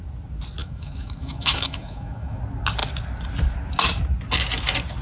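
Cardboard game standees being handled and set down on a board game's board: a few light clicks and short scrapes, the sharpest click about four seconds in.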